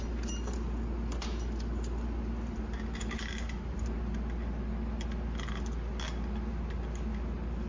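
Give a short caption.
Scattered light metallic clinks and ticks, about seven over the stretch, as steel bolts and parts of an automatic transmission pump are handled during assembly, over a steady low hum.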